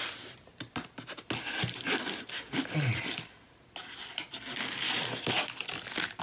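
Butter knife slitting and tearing the packing tape along the seam of a cardboard box: irregular scraping, tearing and rustling strokes, with a short pause about three and a half seconds in.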